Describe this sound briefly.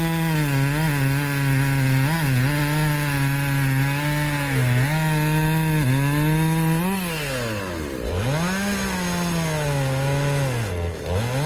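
Gasoline chainsaw cutting through a log. The engine pitch sags and recovers over and over as the chain bites into the wood.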